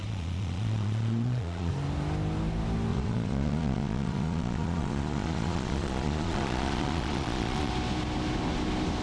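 Sea-Doo Switch pontoon boat's engine accelerating hard at full throttle in sport mode. Its pitch climbs over about three seconds, then holds high and steady with wind and water rush.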